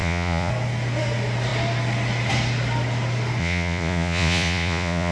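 Inline hockey game play: a few short stick-and-puck clacks and wheel scrapes on the sport-court floor, about two and a half, four and five seconds in, with faint shouts from the players. Under it all is a loud, steady low hum.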